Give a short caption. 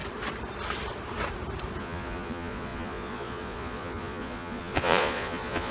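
Honeybees humming faintly around an open hive, under a steady, evenly pulsed high chirping of insects. A few sharp knocks come from the wooden frames and boxes being handled.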